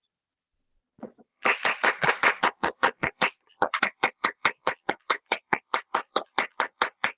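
One person clapping in applause, starting about one and a half seconds in and keeping up a steady beat of about four or five claps a second.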